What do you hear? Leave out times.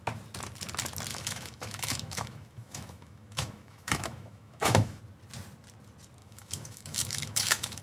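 Cardboard trading-card hobby box and its foil packs being opened by hand.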